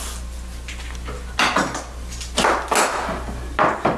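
Sharp knocks and clunks of a wooden rail being shifted and set back down against the workbench and metal doweling jig. There are four of them in the second half, about a second apart, over a steady low hum.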